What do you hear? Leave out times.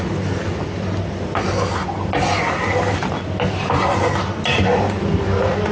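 Wooden spatula stirring thin besan-and-yogurt kadhi in a non-stick pan: sloshing and scraping with scattered irregular clicks and taps against the pan, over a low steady hum.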